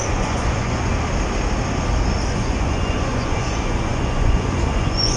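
Steady city background noise, a low traffic-like rumble with a general hum, with a few short high chirps about five seconds in and near the start.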